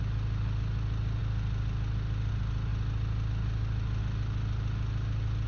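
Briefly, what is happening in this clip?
Boat's engine idling steadily, an even low drone while the boat creeps in to dock.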